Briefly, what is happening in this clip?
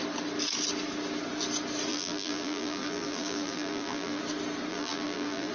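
Paper rustling and crinkling as small paper die cuts and scraps are handled.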